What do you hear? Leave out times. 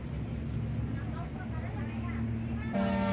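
Road traffic.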